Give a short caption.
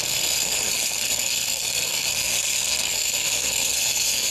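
Flux-cored wire-feed welding arc burning continuously as a 5/16 fillet bead is run on a steel gusset plate, a steady hiss with a low hum underneath.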